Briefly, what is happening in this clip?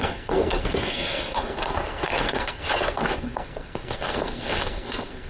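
Hands rummaging among lockpicking tools: rustling of a fabric tool roll, with scattered clicks and knocks as small tools and objects are moved about on the desk.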